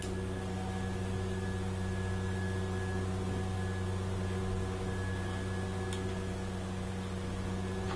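Steady electrical mains hum, with three faint sharp clicks: one near the start, one about six seconds in and one about eight seconds in.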